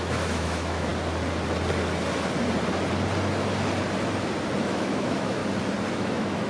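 A rigid inflatable boat running at planing speed: the steady rush of water and spray from the hull and wake over the low, even drone of its outboard motor.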